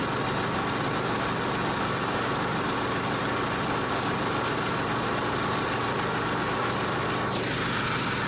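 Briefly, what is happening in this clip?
Toro 48-inch zero-turn riding mower's engine running steadily.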